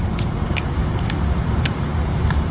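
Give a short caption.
Irregular light clicks and ticks of small glass and mirror chips being handled and sprinkled over trays of wet concrete topping, over a steady low rumble.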